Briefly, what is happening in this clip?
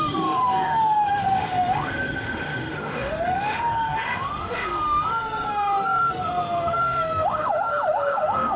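Several vehicle sirens sounding at once, overlapping wails that sweep up quickly and fall away slowly.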